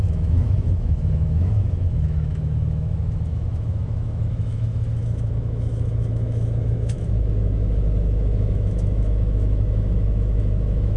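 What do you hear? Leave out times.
Light aircraft piston engine running at low power with the propeller turning while the ultralight taxis.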